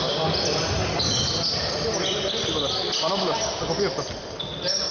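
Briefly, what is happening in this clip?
Basketball game on an indoor hardwood court: many short sneaker squeaks, the ball bouncing, and players' voices echoing in the hall.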